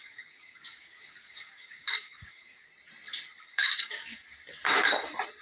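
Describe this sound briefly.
A steel spoon scrapes and clinks against a steel kadhai while garlic and black pepper are stirred in hot oil.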